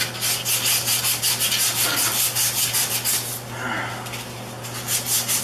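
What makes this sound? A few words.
emery cloth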